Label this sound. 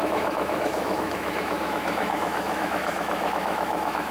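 vehicle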